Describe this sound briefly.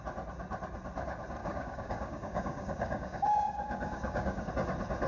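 Steam-hauled passenger train approaching and passing, growing steadily louder.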